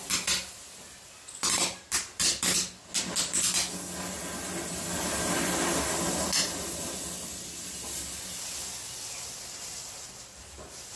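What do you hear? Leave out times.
Matchsticks igniting one after another in a chain reaction: an irregular string of sharp flaring pops, with stretches of hissing, crackling burning match heads.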